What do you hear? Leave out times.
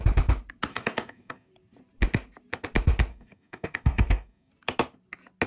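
Walnut and oak wooden parts being handled and fitted together on a workbench: a series of sharp clicks and taps, several with a heavier knock.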